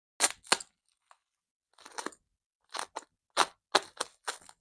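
Packing paper being unwrapped from a rifle bolt: short, sharp crinkling crackles that come in irregular bursts with brief pauses between them.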